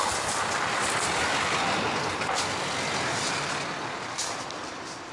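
Small white van driving off, its engine and tyre noise passing and fading steadily as it moves away.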